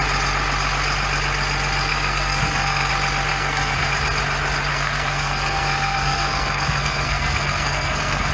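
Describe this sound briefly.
The Cat 3116 diesel engine of a 1998 Stewart & Stevenson M1083 MTV 6x6 cargo truck idling steadily, a constant low hum.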